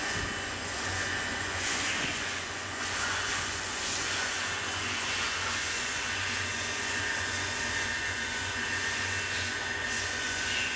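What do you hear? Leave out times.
Kia SKT-21LM CNC turning center running a live-tool milling cut: a small end mill in the turret's powered spindle cuts into a metal ring held in the chuck. The machine gives a steady whine of several held tones.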